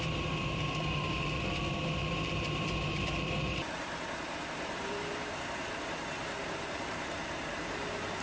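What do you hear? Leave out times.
Steady engine drone heard inside a farm machine's cab.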